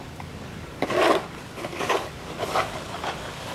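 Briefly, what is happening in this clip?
Snow shovel blade scraping and pushing snow across brick paving.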